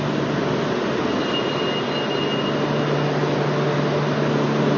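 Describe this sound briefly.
Steady whirring of cold-store refrigeration fans, with a constant low hum underneath.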